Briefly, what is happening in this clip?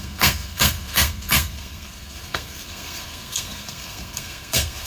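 Hammer striking a rivet on a pair of small tongs against an anvil, peening the rivet head.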